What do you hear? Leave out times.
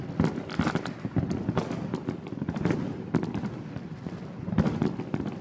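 New Year's fireworks and firecrackers going off without pause, a dense jumble of overlapping bangs and crackles.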